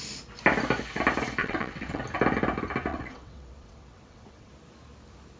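A brief high hiss, then hookah water bubbling in rapid gurgles for about two and a half seconds as smoke is drawn through the hose, fading out near the middle.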